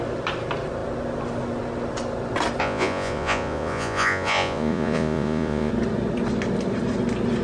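A scatter of light clicks and taps from handling ground coffee and small metal capsule-refilling tools while refilling Nespresso pods on a stone countertop, the sharpest about four and a half seconds in. A steady low hum runs underneath and grows slightly louder about halfway through.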